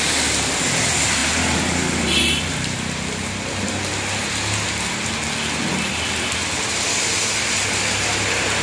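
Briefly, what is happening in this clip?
Heavy monsoon rain pouring steadily onto a flooded road.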